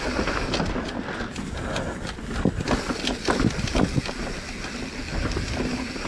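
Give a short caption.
Mountain bike riding over a rough singletrack trail: tyre and trail noise with frequent irregular knocks and rattles from the bike over bumps, and wind on the microphone.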